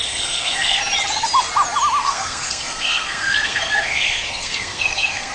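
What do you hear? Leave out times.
Owl hooting in two runs of quick hoots.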